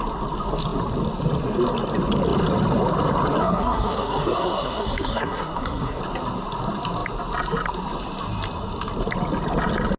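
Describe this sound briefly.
Scuba diver breathing underwater through a regulator.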